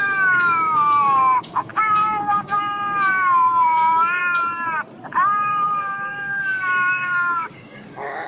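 Cat yowling in two long, drawn-out calls, the first about five and a half seconds long and the second about two and a half, each sliding slowly down in pitch. A series of sharp clicks runs through the first call.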